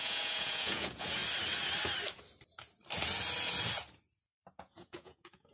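Power drill running in three bursts into a plastic pipe, drilling and driving the fixings for a metal strap handle; the motor's pitch sags and shifts as it takes the load. A few light clicks and taps follow.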